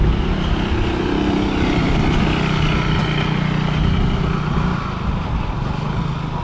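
A motorbike engine running as it passes, a steady hum that fades away near the end.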